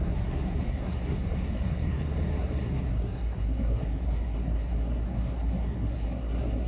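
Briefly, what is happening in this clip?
Inside the cabin of a 2006 Scania L94UB bus on the move: its Scania DSC9 six-cylinder diesel runs steadily through a ZF Ecomat automatic gearbox, with road and body noise.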